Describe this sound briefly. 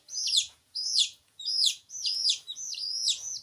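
Baby poultry (young chicks and a duckling) peeping.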